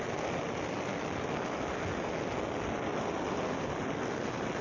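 Heavy rain pouring down on tiled roofs and bare ground, a steady loud hiss.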